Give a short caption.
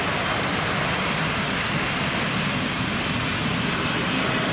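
Jet engine noise from a Saudia Boeing 777-300ER's GE90 engines as the airliner comes over the shore and flares to land.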